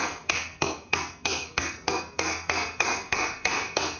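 Wooden rolling pin pounding peppermint candies in a plastic zip-lock bag on a stone countertop: a steady run of sharp knocks, about three a second, each with a brief ring.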